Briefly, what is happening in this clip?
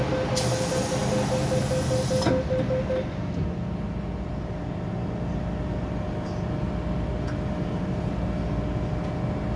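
MTR M-Train door-closing warning.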